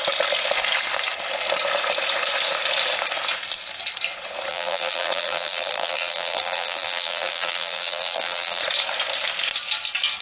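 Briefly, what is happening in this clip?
Bacon-wrapped breakfast bombs deep-frying in hot oil in a metal pot, with a steady crackling sizzle.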